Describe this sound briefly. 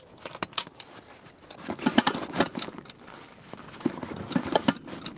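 Camp cooking kit being packed away by hand: utensils and stainless pots and a kettle knocking and clinking, with fabric rustling.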